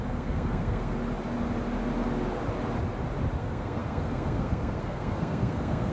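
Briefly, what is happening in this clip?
Diesel railcar engine idling at a station: a steady low rumble with a constant hum.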